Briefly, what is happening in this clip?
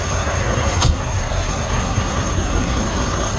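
Heavy diesel truck engine idling steadily.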